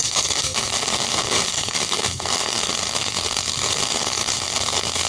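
Wire-feed welder arc burning a continuous bead on a steel truss: a steady crackling hiss that starts abruptly and cuts off at the end.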